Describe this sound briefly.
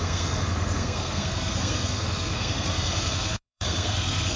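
A steady low hum under an even hiss, with no animal calls standing out.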